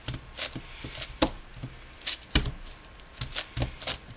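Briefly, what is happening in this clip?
MoYu Meilong 10x10x10 cube being turned one-handed during edge pairing.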